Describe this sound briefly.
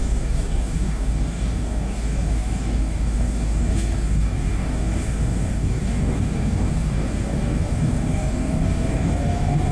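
Inside an 81-760A 'Oka' metro car: a steady low hum.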